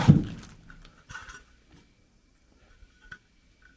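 Handling noise: a thump right at the start, then a few faint clicks and rubs as parts are handled.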